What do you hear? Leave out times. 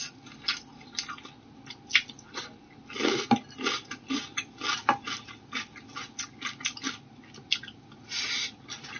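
Close-miked eating sounds: fingers squishing rice and steamed pomfret in a ceramic bowl and dabbing into sambal, with a spoon in the rice and chewing, heard as many small wet clicks and smacks.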